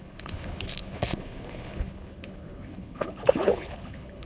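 Light water splashing and scattered short clicks as a hooked trout is played on a fly rod, with a longer splash a little past three seconds in.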